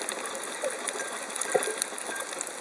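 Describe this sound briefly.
Underwater coral-reef ambience: a steady crackle of many small clicks over a hiss.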